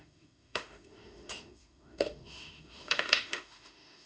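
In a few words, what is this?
wooden toy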